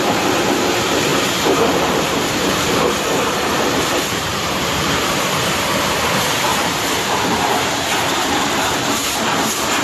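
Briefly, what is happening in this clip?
Pressure-washer jet spraying water against a truck's wheel and underbody to blast off thick mud: a loud, steady rushing hiss.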